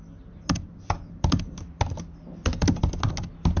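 Typing on a computer keyboard: a short pause, then quick runs of keystroke clicks in uneven bursts.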